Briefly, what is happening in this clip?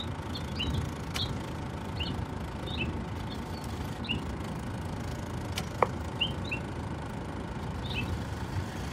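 Small birds chirping.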